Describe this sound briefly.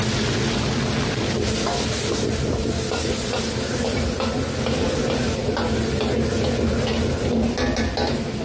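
Stir-frying in a wok: food sizzling while a metal utensil scrapes and clinks against the pan, over a steady low hum.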